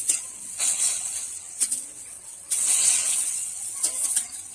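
Salt-and-water solution splashed onto a hot upturned kadhai, hissing and sizzling as it boils off the metal, in two bursts about one and three seconds in that die away. This coating seasons the pan so the rumali roti won't stick.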